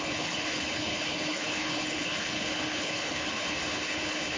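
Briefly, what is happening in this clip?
Electric whisk motor running steadily at one speed, its whisk beating eggs and sugar in a ceramic bowl. The mix is being whipped until it turns pale and creamy for a sponge cake.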